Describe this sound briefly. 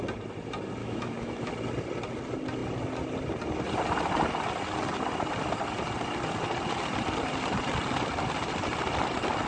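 Motorcycle engine running steadily while riding along a paved road, with wind and tyre noise.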